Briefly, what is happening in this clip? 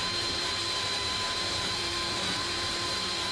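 A power-driven wire wheel spinning against a rusty bolt and nut clamped in a vise, brushing the rust off with a steady whine.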